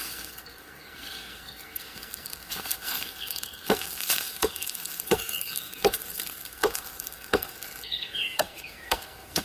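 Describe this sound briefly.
Hatchet chopping into a wooden log.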